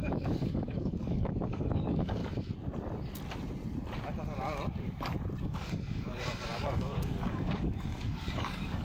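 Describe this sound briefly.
Wind buffeting the phone's microphone in a steady low rumble, with people's voices talking in the background and scattered light clicks.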